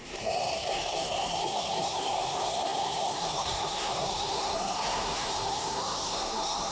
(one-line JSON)
{"title": "Quai de Bourne, Pont-en-Royans, Frankrijk - Breakfast on Clock", "date": "2013-07-05 08:19:00", "description": "Preparing breakfast on clock in Hotel de leau. Bonne Appetit. (Recorded with ZOOM 4HN)", "latitude": "45.06", "longitude": "5.34", "altitude": "201", "timezone": "Europe/Paris"}